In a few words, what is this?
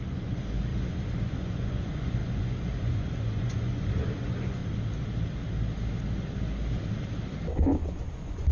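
background rumble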